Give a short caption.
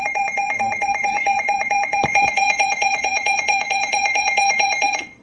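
Midland weather radio's alert alarm sounding in test mode.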